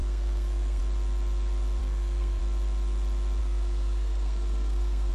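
Low, steady electrical mains hum with a faint hiss underneath.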